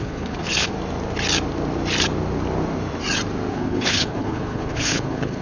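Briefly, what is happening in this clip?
Knife blade shaving curls off a green wooden stick.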